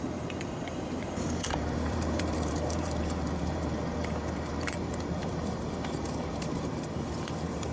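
A ginger tabby cat crunching dry kibble from a plate: faint, scattered crisp clicks, the loudest a pair about one and a half seconds in and another about five seconds in.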